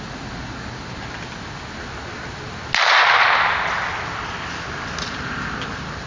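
A single gunshot about halfway through, sharp and loud, its echo dying away over a second or more. It is a shot fired from the field to mark a throw for a retrieving dog.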